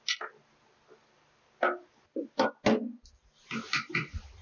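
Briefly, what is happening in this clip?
Irregular metal-on-metal clinks and knocks of hand tools working on an old 4-inch multi-purpose bench vise as it is taken apart, with a few harder strikes that ring briefly.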